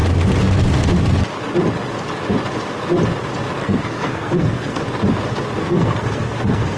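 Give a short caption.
Heavy rain falling steadily.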